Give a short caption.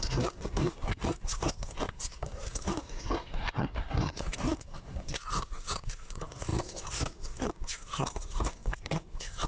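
Thin shards of bottle-frozen ice being broken off the block and crunched between the teeth, close to the microphone: dense crisp crackling and crunching.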